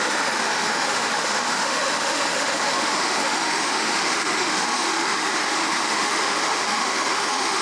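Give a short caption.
A 7 HP Thornado go-kart engine idling steadily.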